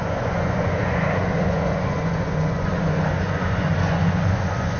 Beselich Niedertiefenbach - at the edge of a limestone quarry
ambience near limestone quarry (impatient little girl waiting for the recordist to finish)
(Sony PCM D50, DPA4060)
Germany, 28 October, 11:55